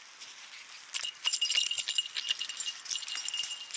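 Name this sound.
metal jingle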